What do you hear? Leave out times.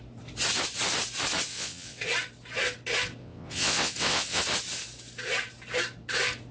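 A heavy ridged shaker-scraper with two metal end caps and a handle, played in runs of quick rattling, scraping strokes with short gaps between them.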